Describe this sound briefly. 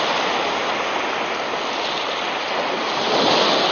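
Baltic Sea surf washing onto a sandy beach.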